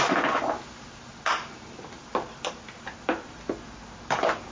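Spoon clicking and tapping against a metal loaf pan and mixing bowl as thick, creamy dessert mixture is spooned into the pan. A short cluster of knocks comes right at the start, a sharper click follows about one and a half seconds in, and then about half a dozen light ticks spaced out.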